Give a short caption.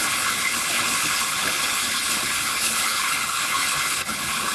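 BR Standard Class 8P 71000 Duke of Gloucester, a three-cylinder steam locomotive, working past and away: a loud, steady hiss of steam from its open cylinder drain cocks over the chuff of its exhaust.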